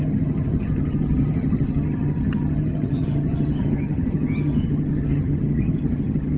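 Steady low rumbling noise throughout, with faint short chirps of small birds above it.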